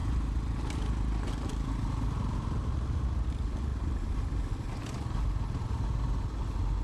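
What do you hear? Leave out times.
Motorcycle riding along a road: its engine runs under a steady low rumble of wind on the microphone.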